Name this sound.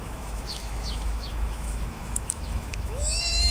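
cat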